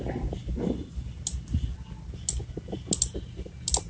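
Computer mouse clicking a few times, single clicks and quick double clicks about a second apart, over faint room tone.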